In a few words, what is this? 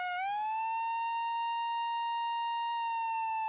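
siren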